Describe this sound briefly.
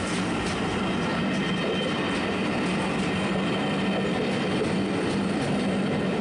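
A rake of Pullman coaches rolling past at speed: a steady heavy rumble of steel wheels on the rails, with clicks as the wheels cross rail joints.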